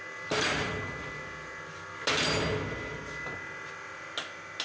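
Manual soap punch press stamping a soap bar: two heavy strikes of the brass die, each trailing off briefly, followed by a few light clicks near the end.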